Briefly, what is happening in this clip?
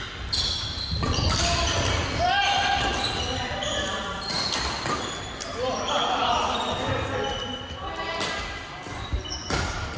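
Badminton rallies: racket strings strike the shuttlecock in sharp, irregular hits, together with players' voices. The sound echoes in a large gymnasium.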